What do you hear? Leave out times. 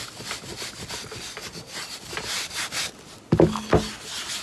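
A brush scrubbing wax onto a painted wooden block in fast, rhythmic strokes, darkening and sealing the paint.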